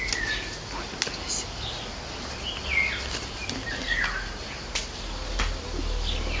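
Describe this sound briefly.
Bird calls: a short whistle that slides down in pitch, repeated several times, with a few sharp clicks among them.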